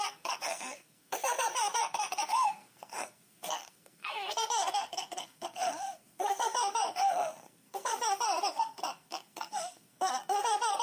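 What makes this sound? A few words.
baby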